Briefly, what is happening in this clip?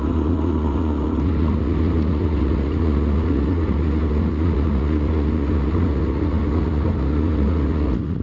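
A sailboat's engine running steadily with the boat under way. It holds a constant, even pitch.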